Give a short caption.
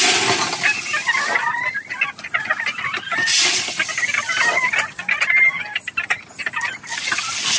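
A flock of brown laying hens clucking throughout, with a few short, louder rustling bursts in between.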